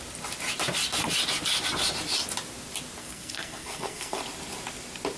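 Kitchen knife slicing through a raw yellowtail fillet on a plastic cutting board: faint, repeated scraping strokes of the blade through the flesh and against the board.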